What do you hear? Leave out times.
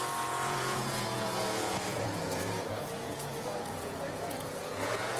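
A motor vehicle engine running.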